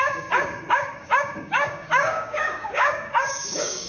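Young puppy barking in a quick run of short, high-pitched yaps, about two to three a second.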